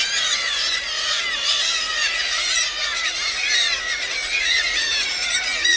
Bempton, UK - Kittiwake soundscape ...
Kittiwake soundscape ... RSPB Bempton Cliffs ... kittiwake calls and flight calls ... gannet and guillemot calls ... lavalier mics on T bar on the end of a fishing landing net pole ... warm ... sunny morning ...